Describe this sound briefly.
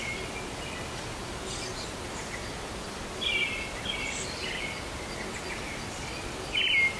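Birds chirping in short, repeated calls over a steady rush of water spilling across a small river weir.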